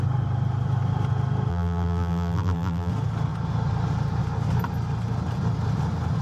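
Auto-rickshaw (three-wheeler) engine running steadily as it drives along a dirt lane, heard from inside the cabin, with a few brief clicks or rattles about midway.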